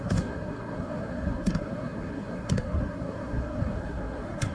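A handful of separate computer keyboard key presses, the first the loudest, with quiet room tone between them.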